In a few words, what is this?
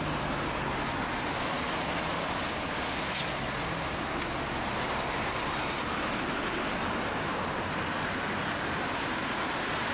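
traffic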